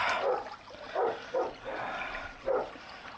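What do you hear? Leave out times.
Water sloshing and dripping in a shallow garden pond as someone wades through it, in irregular splashes with a few dull low thumps.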